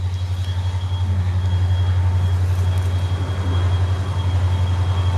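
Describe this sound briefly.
A train passing: a steady low rumble with a fast regular pulsing, slowly growing louder.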